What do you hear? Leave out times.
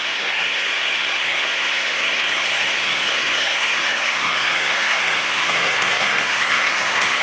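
HO-scale model freight train running along the track: a steady rolling rattle of its wheels on the rails and the mechanism of the model.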